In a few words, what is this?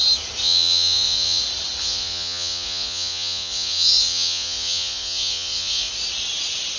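insects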